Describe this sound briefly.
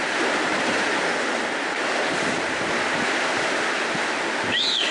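Sea surf washing against rocks, a steady rushing with wind buffeting the microphone.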